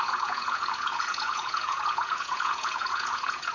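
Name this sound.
water stream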